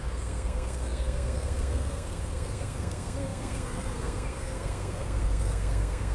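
Honeybees humming steadily from an open hive, with a low rumble coming in about four and a half seconds in.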